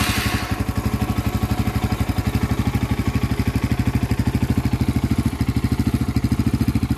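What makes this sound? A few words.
motorcycle exhaust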